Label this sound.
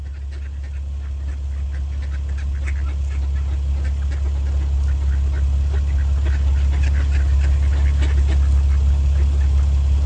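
ducks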